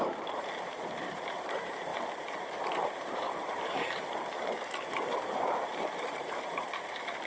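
Steady rush of wind and road noise from riding a Honda Vario scooter along a paved road.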